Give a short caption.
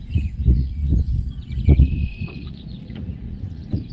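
Wind buffeting an action camera's microphone in irregular low gusts, with small birds chirping in short, pitch-sliding calls.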